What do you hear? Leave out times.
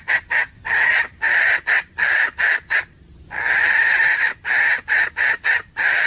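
Red junglefowl hen calling.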